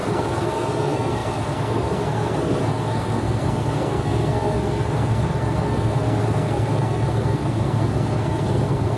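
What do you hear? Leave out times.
Motorboat engine running steadily at speed while towing an inflatable tube, over the rushing of the boat's churning wake.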